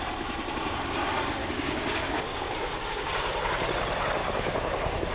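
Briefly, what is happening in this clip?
Helicopter rotor and turbine noise during a water-bucket firefighting drop. It starts as a steady, muffled hum with a faint whine.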